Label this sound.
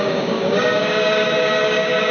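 steam whistle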